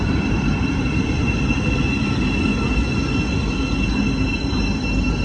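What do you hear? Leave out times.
Great Northern electric multiple unit running past on the far track: a low rumble with a steady high-pitched electric whine held over it.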